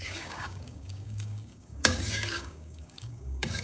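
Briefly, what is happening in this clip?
Metal spatula stirring and scraping wet silverfish in a stainless steel wok, with several sharp clinks of the spatula against the pan.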